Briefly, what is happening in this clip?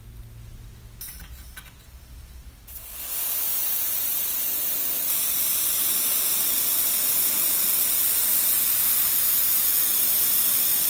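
Spray gun hissing steadily as it sprays grey paint onto small parts of a model locomotive.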